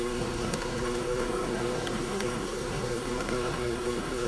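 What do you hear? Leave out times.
Steady electrical hum of a few tones over a faint hiss: the recording's background noise, with no other sound.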